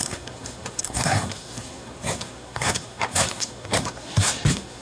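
Correction-tape dispenser being run over squared paper: faint, scattered scratchy rustles and light clicks as the tape is laid down and the roller is lifted and pressed again.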